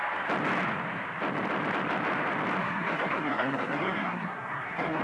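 Fireworks going off: a dense, continuous crackle of pops and bangs from burning set-piece fireworks, with sharper reports scattered through it.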